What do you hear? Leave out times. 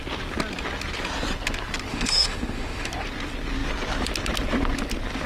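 Mountain bike rolling over rocky, sandy singletrack: tyres crunching on rock and grit, with scattered sharp clicks and rattles from the bike, over a low rumble of wind on the microphone.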